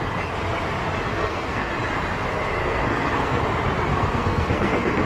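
A train of passenger coaches rushing past at speed, with a steady roar of wheels on the rails. About four and a half seconds in, a rapid clickety-clack of wheels striking rail joints sets in.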